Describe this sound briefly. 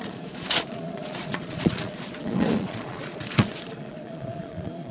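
Pressed red-grape pomace being dug out of a wine press basket and dropped into a bin: soft scattered rustles, crunches and knocks, over a faint steady hum.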